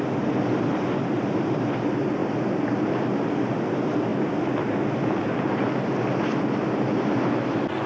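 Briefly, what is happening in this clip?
Steady rushing noise, like wind or running water, with muffled voices under it.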